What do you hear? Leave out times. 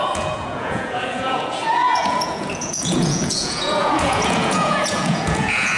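Basketball dribbling and bouncing on a hardwood gym floor amid crowd voices.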